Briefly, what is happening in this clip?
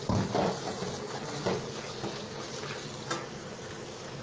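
Kitchen clatter: scattered knocks and clanks of metal cookware being handled, a wok among them, over a steady faint hiss.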